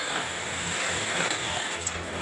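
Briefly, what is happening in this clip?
Factory production-line machinery running: a steady low hum and a haze of mechanical noise, with irregular sharp clicks and knocks.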